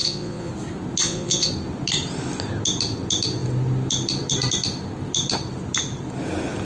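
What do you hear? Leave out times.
Nintendo Switch on-screen keyboard key clicks, one short click per touchscreen tap, about twenty in quick irregular runs as a word is typed. It opens with a brief, louder sound that falls steeply in pitch.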